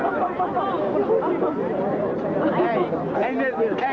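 Several people's voices talking over one another: overlapping chatter with no clear words.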